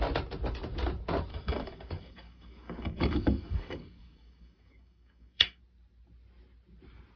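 Irregular footsteps and knocks going down a carpeted staircase, then a single sharp click of a doorknob latch about five and a half seconds in.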